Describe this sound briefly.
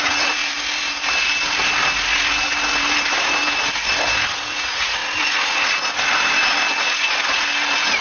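Electric air blower running steadily with a high whine, blowing out the washed engine bay's terminals, sockets and sensors.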